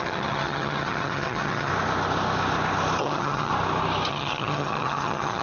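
Heavy diesel engines running steadily, with a brief sharp sound about two and a half seconds in and a short hiss a second later.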